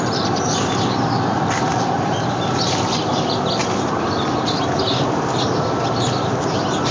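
Small birds chirping in quick, scattered calls over a steady faint background noise.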